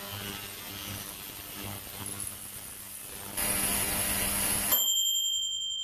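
Ultrasonic cleaner running with a buzzing hum and a high hiss, louder about three and a half seconds in, then cutting off suddenly about a second later as its mechanical timer runs out. A timer bell dings once and rings on, fading slowly.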